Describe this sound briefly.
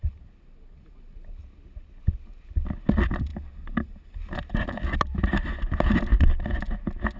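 Wind buffeting the microphone of a selfie-stick camera in flight under a tandem paraglider.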